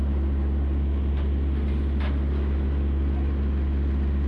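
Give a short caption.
Diesel engine of a parked refrigerated delivery truck running steadily at idle: a loud, even low hum that holds one pitch throughout, with a few light clicks on top.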